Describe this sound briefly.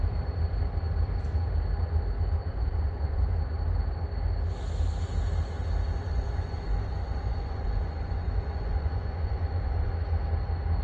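EMD GP39-2 diesel locomotives approaching slowly at the head of a freight train.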